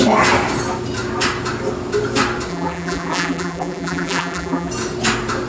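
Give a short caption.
Short wordless vocal sounds from a woman.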